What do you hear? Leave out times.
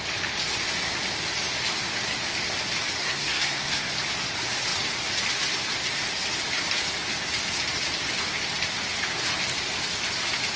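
Heavy rain pouring steadily: a dense, even hiss of falling drops that holds the same level throughout.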